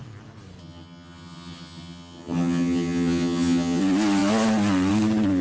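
Enduro dirt bike engine, fairly quiet at first, then suddenly loud about two and a half seconds in. It revs up and down quickly with the throttle, and drops off briefly just before the end.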